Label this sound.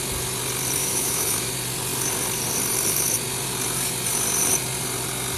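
belt grinder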